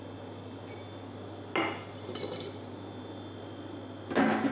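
Brined olives being ladled with a metal ladle from an olive tin into a glass jar: two sudden wet clattering splashes, one about two seconds in and a louder one near the end.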